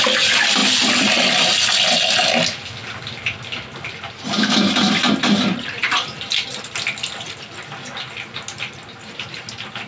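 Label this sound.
running water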